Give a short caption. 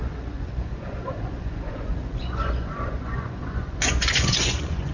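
Birds calling outdoors in short, arched chirps, on and off, over a steady low rumble.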